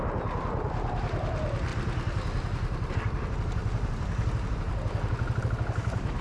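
Motorcycle engine running steadily as the bike is ridden along the road, its exhaust a fast, even low throb.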